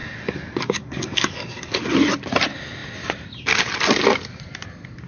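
Cardboard parts box being opened and the plastic wrapping around a new fan clutch rustling: scattered taps and crinkling, loudest about two seconds in and again around four seconds.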